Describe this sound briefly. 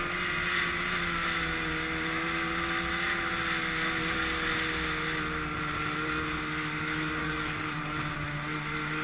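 Snowmobile engine running while riding, its pitch drifting up and down with the throttle.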